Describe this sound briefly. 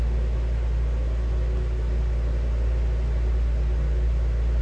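Steady low hum with an even faint hiss: constant room background noise, with no distinct event.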